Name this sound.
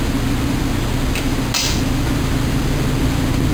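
shotgun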